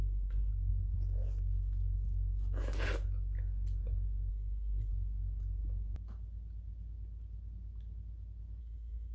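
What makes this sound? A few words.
person eating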